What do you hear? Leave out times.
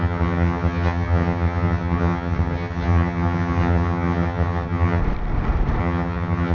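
Steady, loud wind rush buffeting a bicycle-mounted camera's microphone as the road bike rides at race speed.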